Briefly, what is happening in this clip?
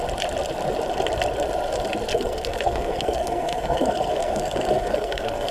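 Underwater ambience heard through a GoPro's waterproof housing: a steady, muffled hum with constant fine crackling.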